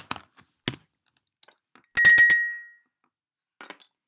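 Several sharp clicks and knocks, then about two seconds in a louder bright clink of three or four quick strikes that rings out and fades within a second.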